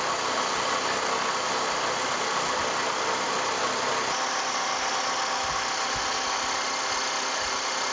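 Wells-Index vertical milling machine spindle running a 1-inch end mill on power down-feed, plunging steadily through steel like a boring bar, with the hiss of mist coolant. The cutting sound changes slightly about halfway through.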